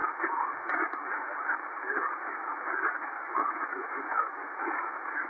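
Shortwave SSB reception on 6676 kHz, the Volmet aviation-weather frequency, from an XHDATA D-808 portable radio's loudspeaker: steady, narrow-band static hiss with faint, garbled snatches of a voice fading in and out.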